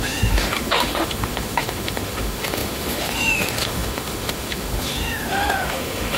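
Young kitten mewing faintly while it is bottle-fed: several short, high, thin mews, some rising then falling and one gliding down about five seconds in, with small clicks from its suckling at the bottle's teat.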